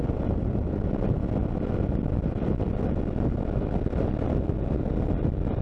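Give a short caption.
Steady wind rushing over the microphone, mixed with a motorcycle's engine and tyre noise while cruising at highway speed.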